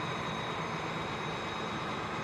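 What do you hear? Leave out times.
Steady mechanical drone of flight-line machinery, with a high whine made of several steady tones over an even rushing noise.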